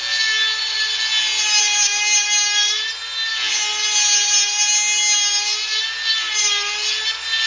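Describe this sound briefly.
A Dremel rotary tool with a spiral fluted cutter runs at a steady high whine while it cuts through brass, joining drilled holes into a slot in a knife guard. The pitch sags and recovers as the cutter is pushed into the metal.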